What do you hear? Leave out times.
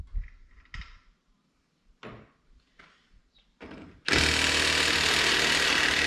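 A few scattered knocks and clunks.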